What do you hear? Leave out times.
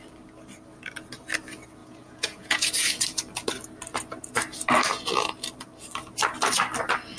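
A picture book's paper pages rustling and its covers giving soft irregular clicks as the book is handled and a page is turned.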